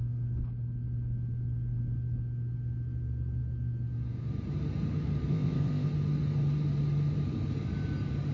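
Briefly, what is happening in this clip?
Turboprop airliner's engines and propellers droning steadily, heard inside the cabin beside the engine as a loud low hum with a steady tone.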